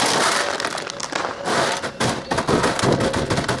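Chopped walnuts poured from a plastic bag onto a metal baking tray: a dense rattle of pieces hitting the metal for about the first second, then scattered sharp ticks as the last pieces drop and settle, with the plastic bag crinkling.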